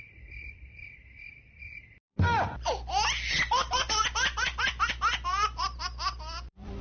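Cricket chirping for about two seconds. Then a sudden, loud, high-pitched laugh, a rapid run of about four "ha" syllables a second, which cuts off abruptly near the end.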